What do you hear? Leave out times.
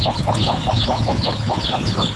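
Chickens clucking: a fast, steady run of short repeated clucks, with a constant high-pitched tone behind them.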